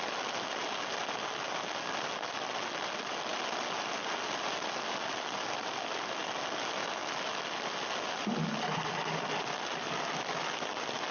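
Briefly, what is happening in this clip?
Steady rain falling on pavement and grass.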